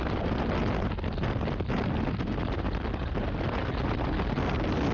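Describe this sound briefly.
Freefall wind buffeting a skydiver's camera microphone: a loud, steady, deep rush that does not let up.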